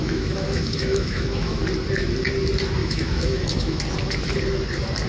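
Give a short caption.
Raccoon kit chewing a fig newton: a scatter of small smacking and clicking mouth sounds.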